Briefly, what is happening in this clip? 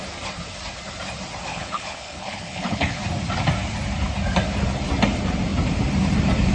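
Steam-hauled train running past with a steady hiss of steam and wheels clicking over the rail joints.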